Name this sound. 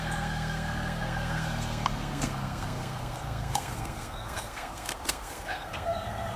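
mussel shells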